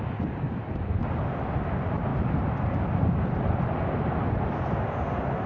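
Twin-engine jet airliner engines at takeoff power during the takeoff roll: a loud, steady rumble with a broad rush above it. The sound changes abruptly about a second in, where one departing airliner gives way to another.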